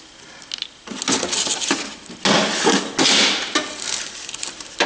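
Hands taking parts off a car's plastic windshield cowl: a run of knocks, clatters and scrapes as a rubber strip is pulled free. The sharpest knocks come about two and a half and three seconds in, with another near the end.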